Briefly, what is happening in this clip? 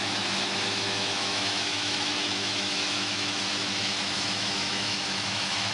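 New Holland tractors' diesel engines running under load with their disc mowers cutting grass, a steady mechanical drone.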